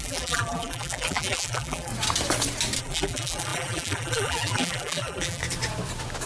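A poodle moving about close to the microphone: scattered clicks and rustling, with a sharper click about five seconds in.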